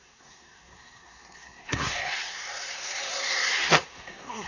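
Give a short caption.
ARRMA Outcast 6S RC truck's electric motor and drivetrain running in bursts. A noisy stretch fades out.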